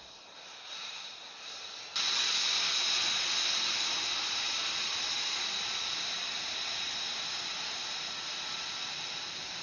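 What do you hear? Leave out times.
F-35's Pratt & Whitney F135 jet engine running on the ground close by: a steady, high-pitched whine over a loud rushing hiss.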